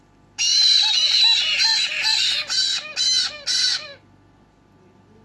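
Black-headed caique chicks begging for food as they are spoon-fed formula. A rapid run of short, loud, rising-and-falling calls starts about half a second in and ends with three separate calls, lasting about three and a half seconds.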